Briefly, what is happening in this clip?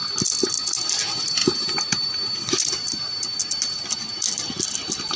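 Irregular rustling and light clicking of a nylon cast net being handled as small fish are picked out of its mesh, with its lead sinkers knocking now and then.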